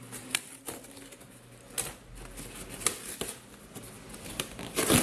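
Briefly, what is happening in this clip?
Corrugated cardboard shipping box being opened by hand: irregular ripping, crinkling and scraping of its flaps.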